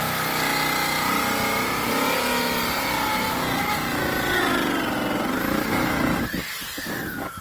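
Cordless drill driving a 4.5-inch hole saw through a sump basin wall: a loud, steady grinding whine, its pitch wavering under load, dying away about six and a half seconds in.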